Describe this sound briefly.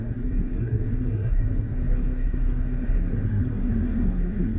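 A 2013 Scion FR-S's 2.0-litre flat-four boxer engine, heard from inside the cabin while driving hard at track speed, its note rising and falling with the revs through the corners.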